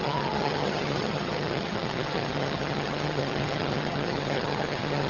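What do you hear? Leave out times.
Steady, even rush of ocean surf breaking on a sandy beach.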